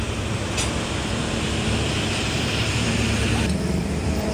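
Steady running of a nearby vehicle engine with road traffic noise, and one sharp metallic clink about a second in.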